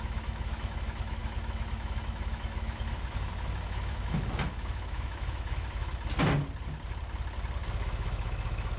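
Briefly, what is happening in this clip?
Yellow tractor-loader's engine running at a steady idle.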